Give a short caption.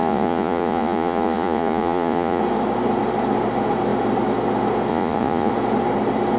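Boiler room machinery running steadily: a Lynx boiler and its system giving an even mechanical hum with a few constant tones over it.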